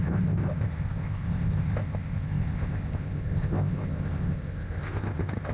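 Lifted Jeep's engine running at low rock-crawling revs as it climbs a sandstone ledge, rising briefly about three seconds in and easing off near the end, with a few sharp knocks.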